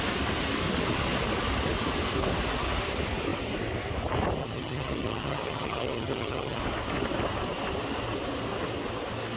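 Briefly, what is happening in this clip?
Wind buffeting the microphone on the open deck of a catamaran under way, with sea water washing along the hull; a steady rush with a few stronger gusts.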